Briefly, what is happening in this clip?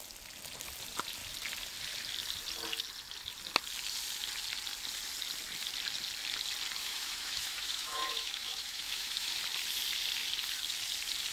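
Ribeye steaks sizzling in a hot oiled pan over campfire coals.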